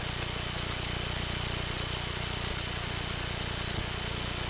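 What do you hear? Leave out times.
Loud, unchanging electrical buzz and hiss: a steady low hum with a thin high whine over it and no voice coming through, the sign of a recording fault drowning out the audio.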